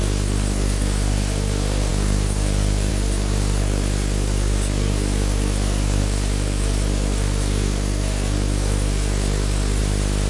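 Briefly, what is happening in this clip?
Steady electrical hum and hiss from a camcorder recording with its microphone unplugged, carrying no sound from the scene. The hum is a low buzz made of many evenly spaced tones, with an even hiss over it.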